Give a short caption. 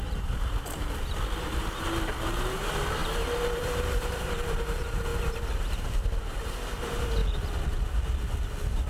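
Kubota farm tractor's diesel engine running under load as it drags a disc plough through flooded paddy mud.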